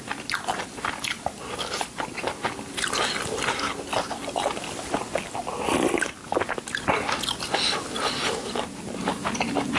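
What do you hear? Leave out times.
Close-miked chewing of spicy whelk and somen noodle salad: steady wet mouth clicks and smacks.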